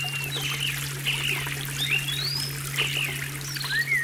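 Stream trickling with small birds chirping over the water, and a steady low hum underneath.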